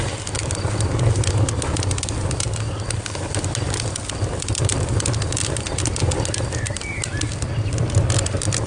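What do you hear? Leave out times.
Wood campfire crackling, with frequent sharp irregular pops over a low steady rumble. Birds call in the background, with faint crickets.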